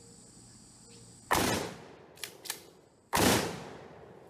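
Two 12-gauge shotgun blasts from an ATI DF-12 pump-action shotgun firing reloaded slugs, just under two seconds apart, each echoing off briefly. Between the shots come two short clacks as the pump is worked back and forward to chamber the next round.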